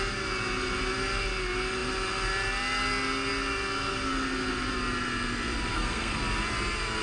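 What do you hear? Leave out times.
Sport-bike engines running at road speed, their revs rising and falling in slow swells, over a steady low wind rumble on the microphone.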